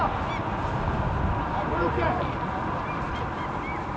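Geese honking: a run of short calls, loudest and thickest right at the start and then sparser, over steady background noise.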